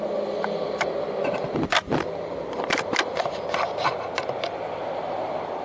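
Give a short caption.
WLtoys A959 electric RC buggy running with a steady whir.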